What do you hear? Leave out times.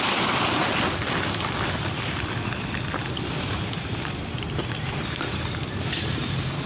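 Insects trilling steadily at a high pitch.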